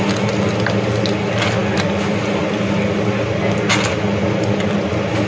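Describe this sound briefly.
A steady low mechanical hum, with a few light taps and clicks as fox nuts are dropped by hand into a metal kadai and touch the spatula.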